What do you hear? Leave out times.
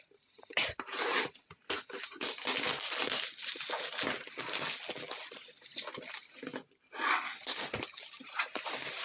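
Clear plastic shrink-wrap being slit with a small cutter and torn and crinkled off a cardboard ration box, a run of rustling and tearing broken by sharp little clicks and knocks of the box.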